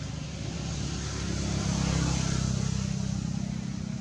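A motor vehicle passing by: a low engine hum and road hiss swell to a peak about halfway through, then fade away.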